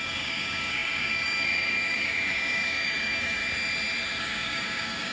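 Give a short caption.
An N scale model freight train with DCC sound locomotives running along the track.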